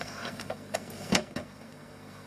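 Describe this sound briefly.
A steady low mechanical hum.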